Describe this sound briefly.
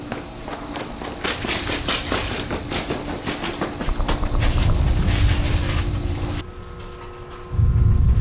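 Deep rumbling swells that rise and fade several times over a steady low hum.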